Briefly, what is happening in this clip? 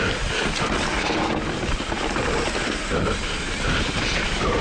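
Mountain bike descending a dirt singletrack at speed: tyres rolling over dirt and roots, with a continuous dense rattle and clatter from the bike's chain and frame over the bumps, and a low rush of wind on the microphone.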